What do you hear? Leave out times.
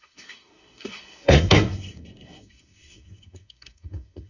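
Cordless power tools and battery packs being handled and set down on a tabletop.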